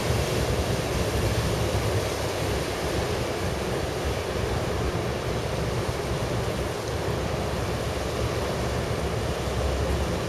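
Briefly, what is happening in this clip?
Steady wash of sea water, with wind buffeting the microphone and a low rumble underneath.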